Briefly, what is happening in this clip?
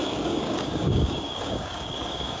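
Arrma Mojave 4S radio-controlled short course truck driving and sliding on beach gravel: the high whine of its brushless motor and drivetrain over the crunch and spray of tyres on gravel and sand.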